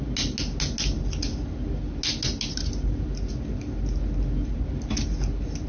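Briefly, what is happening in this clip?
Hard plastic clicks from the hinged wing parts of an HG 1/144 Shin Burning Gundam backpack being folded and moved, in two quick runs of about four clicks each, with a few fainter ones later.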